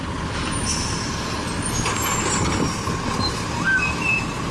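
Automated side-loader garbage truck running as it pulls up and stops beside a curbside trash cart, with a short hiss of its air brakes.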